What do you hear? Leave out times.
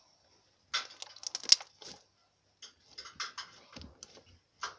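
Hands squeezing and kneading a lump of slime, in about six bursts of squishing and clicking with short pauses between them.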